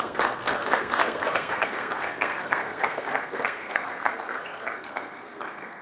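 Audience applauding: many hands clapping that start suddenly, are loudest in the first seconds and fade away over about six seconds. A low thump comes near the end.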